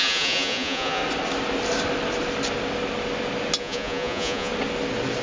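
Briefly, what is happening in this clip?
Steady hum of workshop machinery with metal clinks and knocks as a steel workpiece is handled on a welding fixture.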